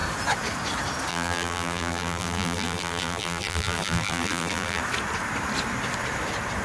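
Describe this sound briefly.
A small terrier-type dog playing in a grassy yard.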